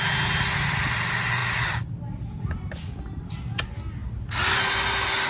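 DeWalt DCD708 20V brushless compact drill/driver running with no load, its chuck spinning freely with a steady whine. It stops about one and a half seconds in, then is triggered again about four seconds in and runs on.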